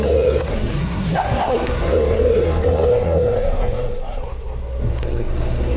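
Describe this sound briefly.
Dump truck's multi-trumpet air horn sounding in three long blasts, each a chord of several pitched tones, over the steady low rumble of the truck's engine.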